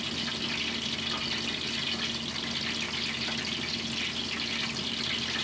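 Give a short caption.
Okonomiyaki-style batter fritters deep-frying in hot oil: a steady, dense crackling sizzle, over a steady low hum.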